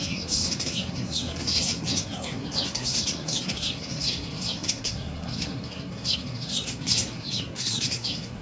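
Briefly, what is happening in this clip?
House sparrows chirping.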